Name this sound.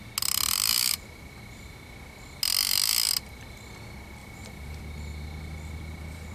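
reel clicker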